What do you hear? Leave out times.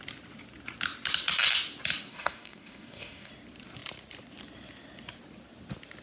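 Sticky tape being pulled off a roll and handled.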